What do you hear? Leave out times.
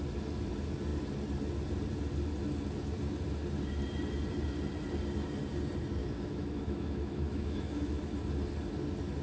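Poori deep-frying in hot oil in a small pan: steady sizzling and bubbling over a low rumble.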